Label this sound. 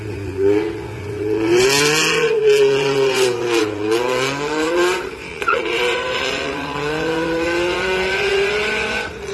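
car engine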